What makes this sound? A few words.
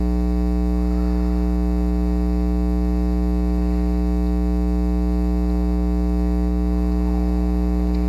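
mains hum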